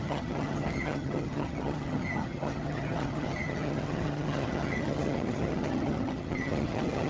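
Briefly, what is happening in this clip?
Double-stack container train's well cars rolling steadily past at close range: a continuous rumble of steel wheels on rail with occasional sharp clanks.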